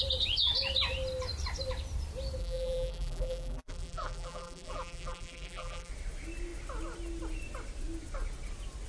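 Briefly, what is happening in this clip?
Outdoor ambience of birds chirping and calling over a steady low rumble.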